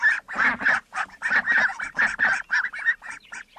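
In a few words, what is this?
duck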